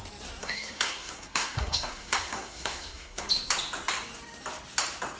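Large-ball (44 mm) table tennis rally: the ball clicks sharply off the rubber paddles and the table in quick alternation, about two to three clicks a second, with a low thump about one and a half seconds in.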